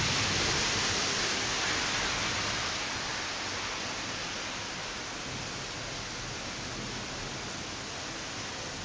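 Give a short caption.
Heavy thunderstorm rain pouring down steadily.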